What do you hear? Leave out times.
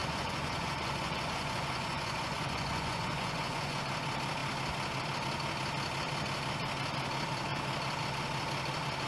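International MaxxForce 10 9.3-litre inline-six turbo diesel of a 2008 International 7500 truck running at a steady idle.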